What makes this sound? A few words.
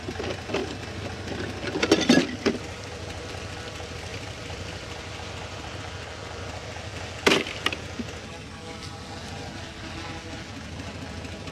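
dry grass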